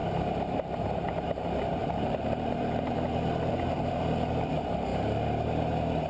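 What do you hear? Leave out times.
Can-Am Outlander 650 X mr ATV's V-twin engine running while riding on a trail.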